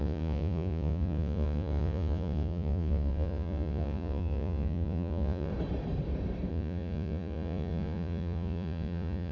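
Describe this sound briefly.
Freight cars of a mixed freight train rolling past close by: a steady rumble of steel wheels on the rails, with clickety-clack over the rail joints.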